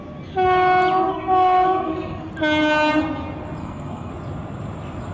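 Electric locomotive's horn sounding three blasts in quick succession, the third one lower in pitch, as the train approaches. A steady rumble of the approaching train runs underneath and carries on after the horn.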